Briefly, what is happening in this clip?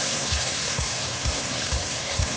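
Pork belly sizzling in its own rendered fat as coconut milk is poured in and stirred with a spatula.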